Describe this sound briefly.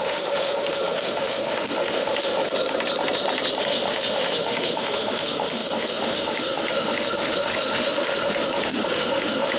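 A gas-fired 32 mm gauge live-steam locomotive hissing steadily, with a rapid fine ticking under the hiss.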